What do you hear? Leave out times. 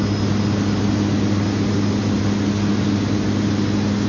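Cabin drone of a C-27J Spartan in cruise: its Rolls-Royce AE 2100 turboprops and six-bladed propellers give a steady deep hum over a hiss of airflow.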